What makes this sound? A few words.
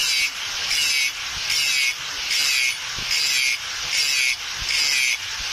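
file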